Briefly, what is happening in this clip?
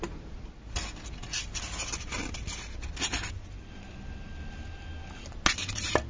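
Aerosol can of metallic spray paint shaken.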